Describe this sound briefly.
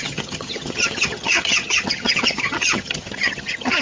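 A flock of chickens clucking continuously, many overlapping calls.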